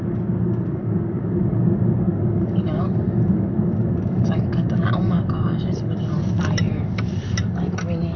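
Steady low rumble of a car moving in slow traffic, heard inside the cabin. Faint short clicks and high blips come in over it in the second half.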